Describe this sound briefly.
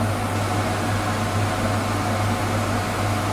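Solder fume extractor fan running steadily, a low motor hum under a hiss of moving air.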